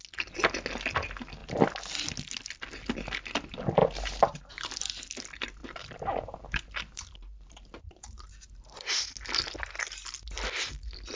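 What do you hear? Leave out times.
Close-miked mouth sounds of eating creamy spicy instant noodles (cream carbonara Buldak fire noodles): wet chewing and slurping, coming on and off in irregular bursts.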